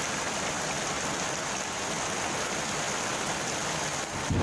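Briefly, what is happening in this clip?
Steady rain falling on the surface of a pond, an even hiss.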